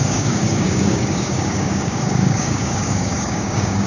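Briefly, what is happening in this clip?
A pressure washer spraying water on cars, a steady hiss over a low rumble.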